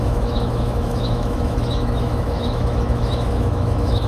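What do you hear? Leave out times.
A small animal chirping.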